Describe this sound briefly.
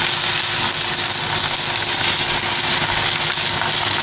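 Wagyu steak sizzling hard in a hot cast-iron skillet over live coals, a steady hiss dotted with scattered pops.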